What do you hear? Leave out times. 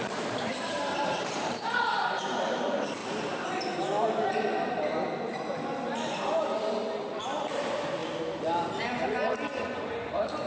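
Badminton rally in a large echoing hall: shuttlecock hit back and forth with rackets and players' feet striking the court, with people's voices calling out over it.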